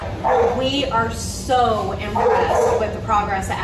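A German Shepherd whining and yipping in greeting, the calls sliding up and down in pitch, mixed with a woman's voice.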